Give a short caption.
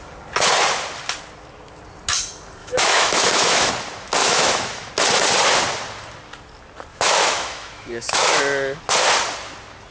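Gunfire from a pistol and an AR-style carbine in quick, irregular strings of about twenty shots, each one trailing off in a short echo. Steel targets give a brief metallic ring after some of the hits.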